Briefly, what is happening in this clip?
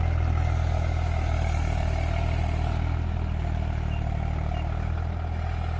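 Eicher tractor's diesel engine running steadily under load while ploughing a muddy, flooded field.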